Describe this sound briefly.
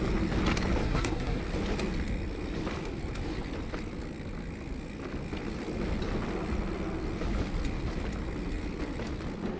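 Mountain bike riding a dirt forest trail: wind buffeting the camera microphone over a steady rumble of tyres on the ground, with scattered knocks and rattles from the bike.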